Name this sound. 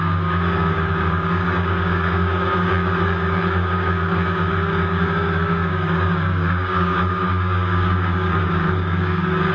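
drone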